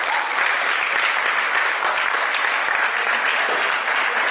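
An audience applauding: a dense, steady patter of many hands clapping.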